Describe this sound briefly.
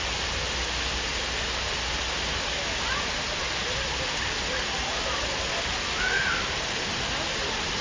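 Steady rushing of a small waterfall pouring over rocks into a pool.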